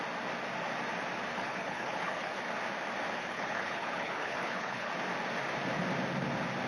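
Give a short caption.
Heavy thunderstorm downpour.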